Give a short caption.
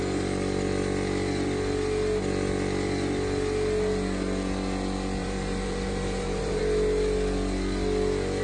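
Air compressor for a drywall texture hopper gun running with a loud, steady drone that swells slightly now and then.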